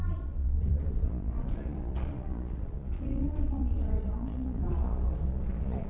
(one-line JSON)
{"date": "2019-07-04 12:00:00", "description": "A short experience of the interior ambience of the cathedral while the Bourdon Bell strikes the noon hour.", "latitude": "52.19", "longitude": "-2.22", "altitude": "27", "timezone": "Europe/London"}